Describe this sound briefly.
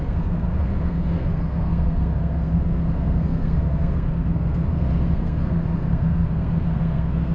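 Volvo FH 540 truck's 13-litre six-cylinder diesel running steadily at highway cruise, a constant low drone with road rumble.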